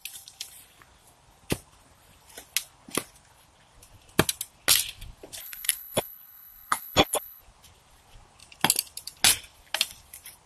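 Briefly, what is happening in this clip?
Dry wooden sticks and branches being snapped and knocked together by hand: irregular sharp cracks, a dozen or so loud ones, with softer rustling and clatter in between.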